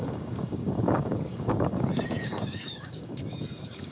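Footsteps at a walking pace on a concrete walkway, about two a second. From about halfway through, a high, wavering chirping call sounds twice.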